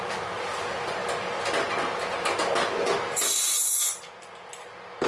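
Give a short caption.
Shop air compressor running steadily.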